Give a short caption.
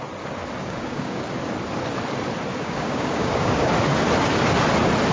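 Ocean surf.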